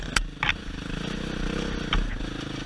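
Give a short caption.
Dirt bike engine running, its pitch rising and falling with the throttle, with clattering knocks and scraping from the bike riding over a rough rocky trail.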